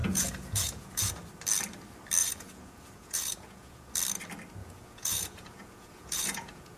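Hand ratchet with socket clicking in repeated short strokes as it screws a brass Schrader service port fitting into the refrigerator compressor. The strokes come quickly at first, then slow to about one a second as the fitting tightens.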